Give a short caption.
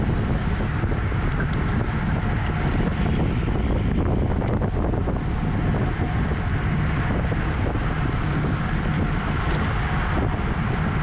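Steady wind rushing over the microphone of a road bicycle ridden at race speed.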